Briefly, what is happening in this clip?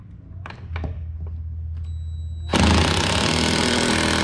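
Cordless impact driver running bolts into a tractor seat pan in long bursts.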